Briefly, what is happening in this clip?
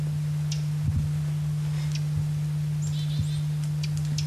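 A steady low hum.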